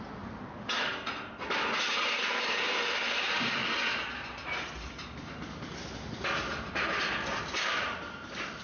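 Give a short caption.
Galvanised steel palisade gate being pushed shut: metal knocks and rattles.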